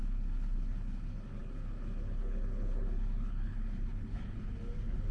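Rubber-tyred Mitsubishi Crystal Mover light-rail car running, heard aboard as a steady low rumble. A faint motor whine rises in pitch near the end.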